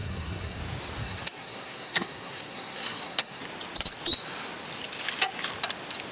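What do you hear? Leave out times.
Outdoor bush ambience: a steady hiss.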